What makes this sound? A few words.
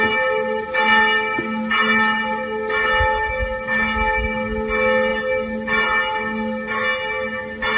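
church bell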